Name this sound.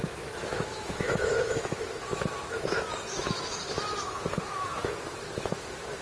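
footsteps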